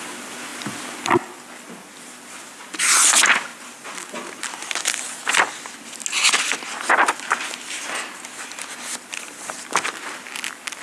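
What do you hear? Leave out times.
Papers being handled and shuffled at a desk: rustling.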